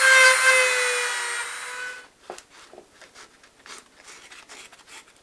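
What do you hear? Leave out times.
Handheld rotary multi-tool spinning at high speed with a steady high whine as it grinds cured epoxy putty inside a steering wheel hub.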